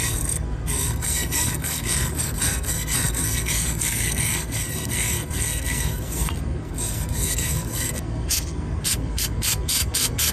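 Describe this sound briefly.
Small wire brush scrubbing flaking paint and rust off a diecast metal model car body and door panels, with a dry, rasping back-and-forth scratch.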